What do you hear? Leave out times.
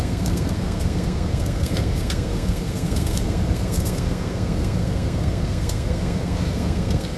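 Steady low rumble of a ship's engines and machinery, with a few faint ticks over it.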